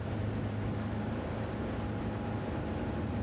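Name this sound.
motorboat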